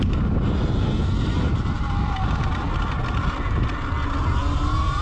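Sur-Ron electric dirt bike's motor whining as it rides, the pitch dropping about four seconds in and climbing again as the rider gets back on the throttle. Under it, wind rushes over the microphone and the tyres and chassis rumble over the rough dirt trail.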